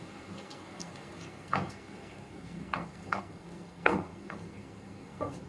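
Wooden spatula knocking and scraping against a non-stick pan, about six short strokes spread over several seconds, as whole pointed gourds are turned in their oil-and-spice gravy, over a faint steady hum.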